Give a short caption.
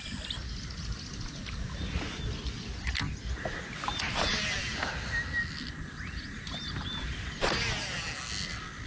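Birds chirping around the water, with a low wind rumble on the microphone.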